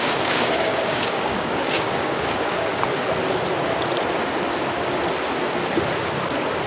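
Shallow river rushing over a stony bed: a steady wash of flowing water, with a few light clicks.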